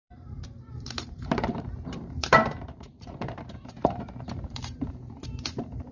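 Cleaver chopping chunks off a peeled papaya held over an aluminium basin: irregular knife strikes and pieces dropping into the metal basin, with the loudest knocks about two and a half seconds in and near the end.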